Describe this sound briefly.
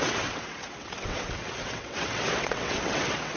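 Fern fronds and leafy undergrowth rustling and swishing as a person pushes through it on foot.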